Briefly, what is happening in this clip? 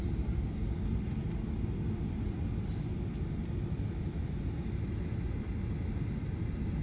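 Jet airliner's engines heard from inside the cabin while taxiing: a steady low rumble with faint steady whining tones above it.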